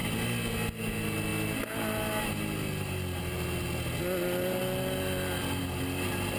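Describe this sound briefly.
Suzuki SV650S's 645 cc V-twin engine under track riding, its note climbing with the revs and dropping sharply at each gear change, over steady wind rush.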